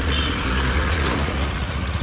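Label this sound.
motorcycle engine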